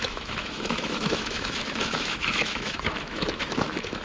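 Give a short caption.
Mountain bike being ridden over rough trail ground: tyres crunching and the bike rattling, with many small sharp knocks throughout.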